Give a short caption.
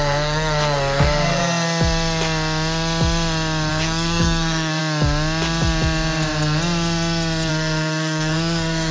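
Chainsaw cutting through wood, its engine holding a steady high pitch under load.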